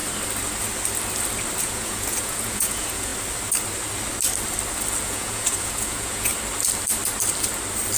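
Close-up eating sounds: a hand squeezing rice with tilapia curry and fried fish, and a mouth chewing, heard as scattered sharp, wet clicks with a small cluster about seven seconds in. Under them runs a steady faint hiss.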